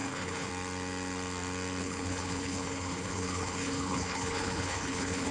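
Floating pontoon water pump running steadily under load, a constant engine drone with the hiss of the high-pressure jet from its hose.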